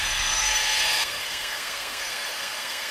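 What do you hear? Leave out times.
Dyson cordless stick vacuum switched on and running with a steady high whine while vacuuming a wooden tabletop.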